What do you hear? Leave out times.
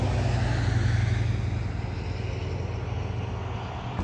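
A road vehicle passing by.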